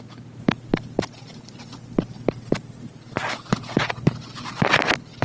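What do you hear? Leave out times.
Irregular light taps and clicks of fingertips on a phone touchscreen.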